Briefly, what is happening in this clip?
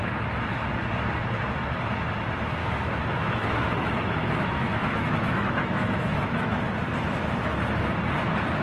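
Long freight train of covered hopper wagons rolling past on the near track: steady wheel-on-rail noise that grows slightly louder.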